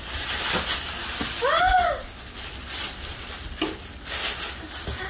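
Tissue paper rustling and crinkling as it is pulled out of a paper gift bag. About one and a half seconds in, a single short rising-and-falling voiced sound, like an "ooh", cuts through it.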